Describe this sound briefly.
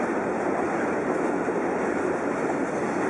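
Freight wagons of a mixed goods train rolling past close by.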